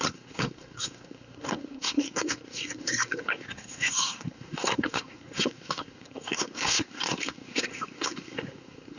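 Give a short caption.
2019 Topps Series 2 baseball cards being handled and flipped through one by one, giving a run of quick, irregular card snaps and slides.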